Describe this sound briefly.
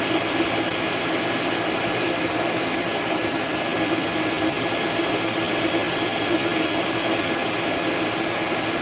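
Creality FDM 3D printer running mid-print: a steady whir from its cooling fans with the hum of the stepper motors driving the print head.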